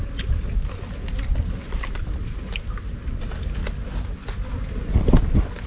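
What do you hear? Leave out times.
Hands picking and tearing at a fire-roasted chicken and rustling leaf plates: scattered small clicks and crackles.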